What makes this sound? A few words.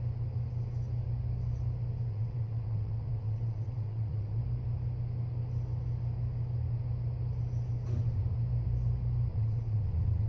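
hum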